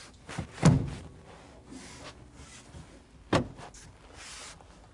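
2003 Volvo V70 cargo-area plastic side trim panel being pressed in by hand, its retaining tabs snapping into place: two sharp snaps, one about a second in and another about two and a half seconds later.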